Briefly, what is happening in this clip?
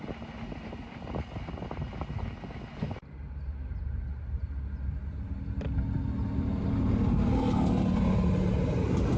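Wind buffeting the microphone over the rumble of an electric-hauled regional train approaching the station. It changes suddenly to a Rurtalbahn diesel railcar (Stadler RegioShuttle, class 650) close by.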